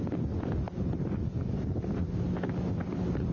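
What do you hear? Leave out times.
Wind buffeting an outdoor microphone: a steady low rumble.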